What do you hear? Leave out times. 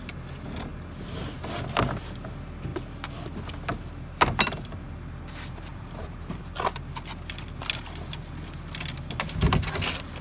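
Scattered knocks and clatters as a pipe-bursting pulling head.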